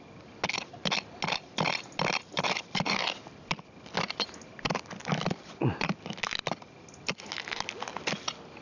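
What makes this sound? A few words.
grass rustling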